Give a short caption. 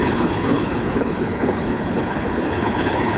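Tank cars of a freight train rolling past close by: a loud, steady rumble of steel wheels on rail.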